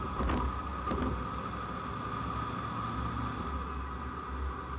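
Low road and wind rumble from a camera mounted on a car's bumper as the car rolls across a parking lot, with a steady high tone throughout. Two short knocks come about half a second and just over a second in.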